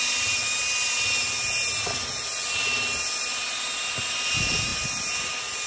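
Power drill running steadily with a paddle mixer, stirring a bucket of thick water-based sound-deadening coating: a constant motor whine with the paddle churning the liquid.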